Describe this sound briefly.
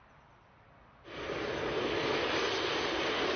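Aircraft engine noise from several planes in turn.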